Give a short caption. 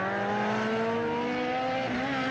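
Sports car engines racing side by side, a Lamborghini Miura and a coupe.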